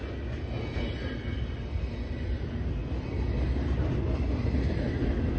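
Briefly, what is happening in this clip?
Double-stack container cars of a freight train rolling past close by.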